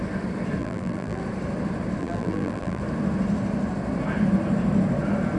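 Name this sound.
metro train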